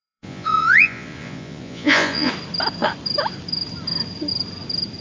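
Outdoor ambience with a high, thin chirp repeating evenly about two or three times a second and a few sharp knocks, after a short rising whistle near the start.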